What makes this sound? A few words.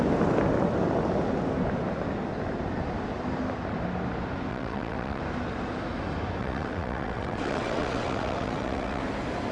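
traffic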